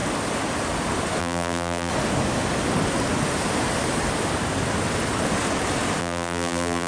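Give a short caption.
Sea surf breaking and churning over rocky shore boulders, a loud, steady rush of water with no distinct single crashes.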